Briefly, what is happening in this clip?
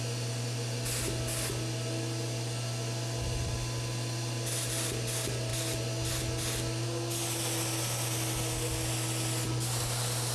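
HVLP paint spray gun spraying, a steady hiss of air and paint over the constant hum of its air supply.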